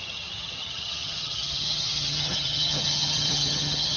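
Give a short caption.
A 2.2 kW brushless outrunner RC airplane motor (320Kv 5065, on a 6S LiPo) spins a grass trimmer's cutting head with a whine.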